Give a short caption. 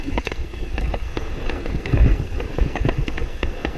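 Bicycle rolling over a rough dirt road: tyre rumble and a continuous rattle of the frame and handlebars, with wind buffeting the bike-mounted camera's microphone.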